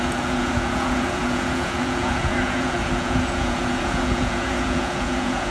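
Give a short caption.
A steady mechanical hum, as of an idling engine, holding one pitch with a slight pulse, over a bed of faint indistinct voices.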